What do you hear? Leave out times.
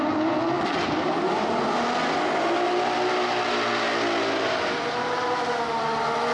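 Turbocharged Barra inline-six engine of a Ford XR6 drag car, revved hard up and down.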